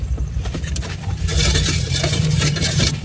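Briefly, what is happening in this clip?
Steel ladle stirring and scraping in a stainless steel bowl of agar-agar mixed with coconut milk, with many short clinks.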